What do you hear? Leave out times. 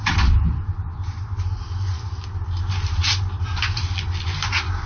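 Footsteps of sneakers on a balcony patio close to the microphone.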